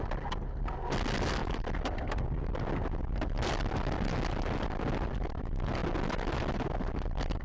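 A car crashing off a snowy road and tumbling through snow and brush: loud continuous crunching and scraping, broken by many sharp knocks and bangs as the body hits the ground.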